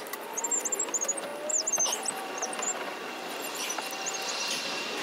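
Small birds chirping faintly: many short, quick, high squeaky calls. A faint steady high tone comes in about two seconds in, with a few faint clicks.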